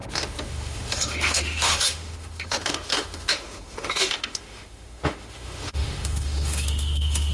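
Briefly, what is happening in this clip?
Steel transmission gears and parts clinking and scraping as they are worked by hand onto a splined shaft in the open gearbox of a Case 580SK backhoe.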